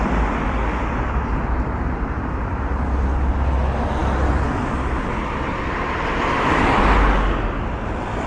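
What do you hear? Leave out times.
Road traffic.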